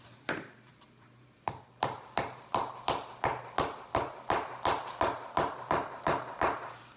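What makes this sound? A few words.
hammer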